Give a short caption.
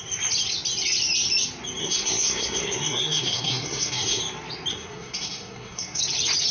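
Many caged birds chirping and twittering together in quick, overlapping calls, with wing flaps now and then.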